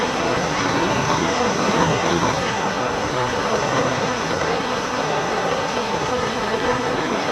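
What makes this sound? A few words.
paramotor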